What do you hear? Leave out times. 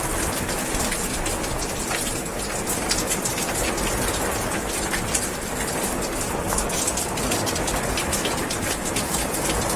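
Steady rain falling, with many separate drops heard.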